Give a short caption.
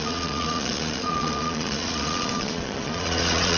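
Compact skid-steer loader's diesel engine running steadily while working in fallen timber with a grapple bucket, with two short runs of high beeps.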